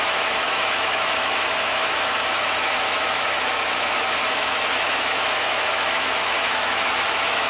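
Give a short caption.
Freshly rebuilt Corvair air-cooled flat-six engine running steadily on its initial break-in run, just after its first start following the rebuild, with a steady whine over the engine note.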